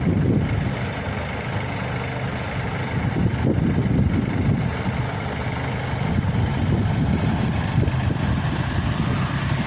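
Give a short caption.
A large engine idling steadily.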